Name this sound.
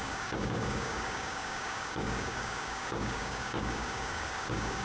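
knock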